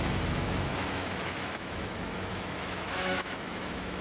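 Wind noise on an action camera's microphone mixed with mountain-bike tyres rolling and rattling over a loose rocky dirt track. There is a brief louder bump about three seconds in.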